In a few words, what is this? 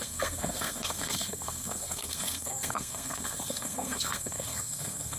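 chicken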